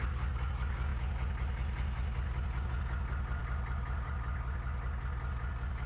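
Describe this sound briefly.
1992 Chevrolet 6.2L diesel V8 idling steadily through a 3-inch exhaust with a Flowmaster 40 muffler and a 4-inch tailpipe.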